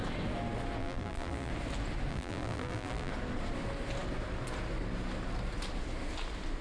"Saturday market and plastic waste in the time of COVID19", Soundwalk
Chapter XXXIII of Ascolto il tuo cuore, città. I listen to your heart, city
Saturday April 4th 2020. Shopping in open market of Piazza Madama Cristina, including discard of plastic waste, twenty five days after emergency disposition due to the epidemic of COVID19.
Start at 3:52 p.m. end at 4:21 p.m. duration of recording 29'09''
The entire path is associated with a synchronized GPS track recorded in the (kml, gpx, kmz) files downloadable here: